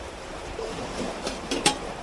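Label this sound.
sea waves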